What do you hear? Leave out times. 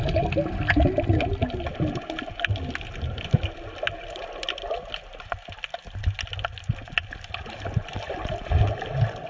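Water heard underwater: a steady low churning rush with frequent faint crackling clicks.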